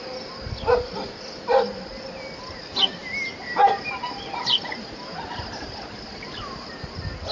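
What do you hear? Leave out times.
Insects trilling steadily at a high pitch.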